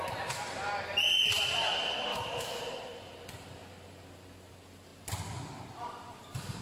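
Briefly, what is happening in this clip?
Volleyball being played in a large, echoing hall: the ball is struck again and again with sharp slaps and thuds.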